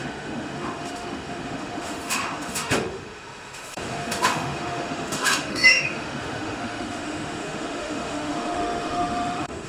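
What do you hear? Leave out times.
Electric overhead crane hoisting a heavy sawn wooden slab: a steady motor drone with a faint whine, with several metallic clanks from the chains and load.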